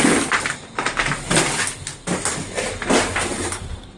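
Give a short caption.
Footsteps crunching and scuffing over rubble and debris on the floor, an irregular run of crunches and knocks.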